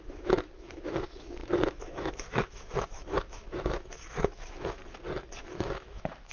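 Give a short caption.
Close-up crunching and chewing of frozen blue ice chunks, a quick run of sharp, brittle crunches as the ice is bitten and ground between the teeth.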